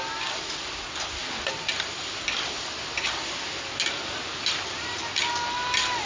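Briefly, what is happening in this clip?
Metal ladle and spatula clanking and scraping against a large metal wok as shrimp and long beans are stir-fried in chili paste, in sharp, irregular strokes over a steady sizzle.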